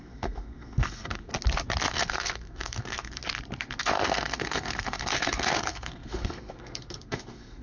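Foil trading-card pack wrapper crinkling and tearing as it is pulled open by hand, in a run of crackly bursts with the loudest about three and a half seconds in, thinning to light crinkles near the end.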